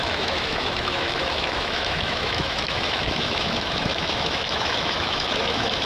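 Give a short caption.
Water spilling steadily over the tiled edge of a pool's overflow wall, a continuous trickling and splashing.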